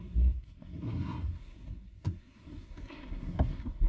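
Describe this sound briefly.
A thin plywood ceiling board being handled and pushed up into place between the framing, scraping and rubbing against the wood with irregular knocks and clicks.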